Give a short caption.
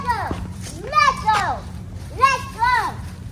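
A young girl's high-pitched voice.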